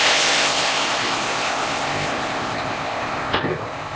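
Rice frying in butter sizzles hard as a ladle of vegetable broth is poured onto it, a loud hiss that slowly dies down. A short knock near the end.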